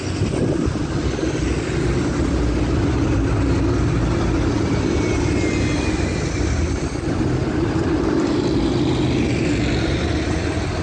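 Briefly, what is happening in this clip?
Steady drone of vehicle engines in street traffic, with wind rumbling on the microphone.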